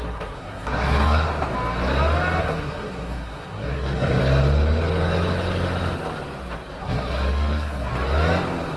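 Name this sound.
car engine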